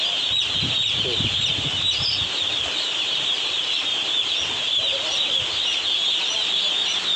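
A flock of hundreds of day-old chicks peeping all at once: a dense, continuous chorus of high-pitched cheeps.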